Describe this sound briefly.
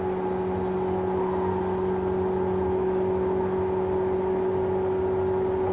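Onboard running sound of a JNR 185 series electric train recorded at the gangway between cars: the MT54 traction motors hum at a steady pitch while the train runs at an even speed, over wheel and rail noise.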